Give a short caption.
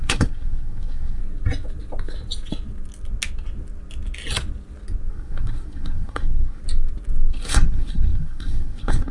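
Hands handling adhesive tape and thin plastic film on an E-Ink display panel: scattered rustles, crinkles and small clicks.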